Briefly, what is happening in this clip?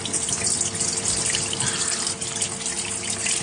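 Broth being poured through a stainless steel colander, splashing and trickling steadily through its holes.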